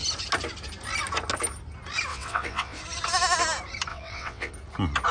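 A rooster crowing, starting near the end and the loudest sound here. About halfway through there is a shorter, fainter animal call that wavers in pitch.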